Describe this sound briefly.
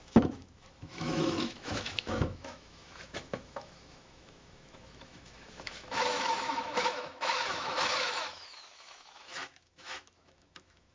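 Corded electric drill with an auger bit boring holes through a timber-frame beam.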